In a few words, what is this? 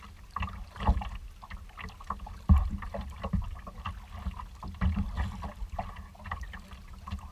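kayak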